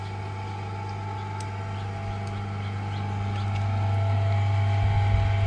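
Belt-driven electric potter's wheel running with a steady motor hum, growing louder about halfway through.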